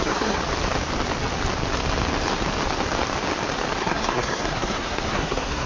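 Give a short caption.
Heavy rain falling steadily, an even hiss with no let-up.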